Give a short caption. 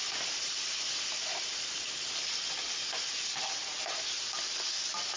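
Chicken pieces sizzling in hot oil in a nonstick frying pan, a steady hiss.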